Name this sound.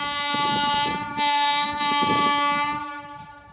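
train horn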